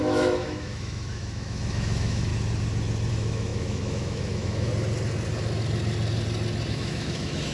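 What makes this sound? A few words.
freight train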